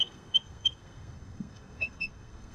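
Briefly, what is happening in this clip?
Bald eagle calling.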